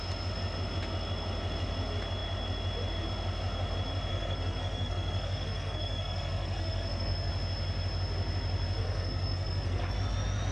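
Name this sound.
diesel locomotive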